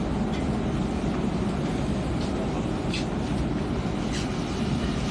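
Stockholm commuter rail X10 electric train running along the track, heard from aboard: a steady low rumble with a few faint clicks.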